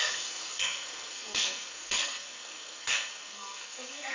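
A metal cooking utensil knocking against a pan five times, sharp single clinks spaced roughly half a second to a second apart, over a faint steady sizzle of frying.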